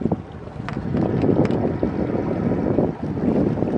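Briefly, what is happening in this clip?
Yamaha outboard motor on a small aluminium boat running steadily under way, a constant hum, with gusts of wind buffeting the microphone.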